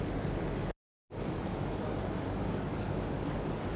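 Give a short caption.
Steady rushing noise of a river boat under way, water and air sweeping past the open deck.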